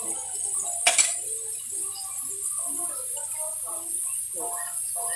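Metal spatula stirring green beans and ground pork in a stainless steel pan, scraping and clinking against the metal, with a sharp double clink about half a second in.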